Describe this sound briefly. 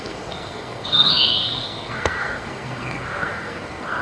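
Songbirds singing in repeated short phrases of quick, varied chirps and warbles, with pauses between bursts.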